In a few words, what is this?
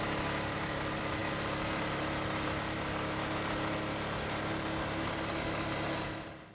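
quad bike engine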